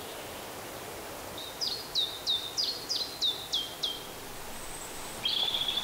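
A bird calling over faint forest ambience: a run of about eight short notes, each sliding down in pitch, about three a second, followed near the end by a steadier, trilling call.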